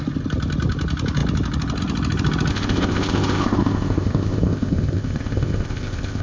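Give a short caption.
Single-cylinder diesel engine of a Kubota two-wheel walking tractor running steadily under load as it pulls a trailer through deep mud.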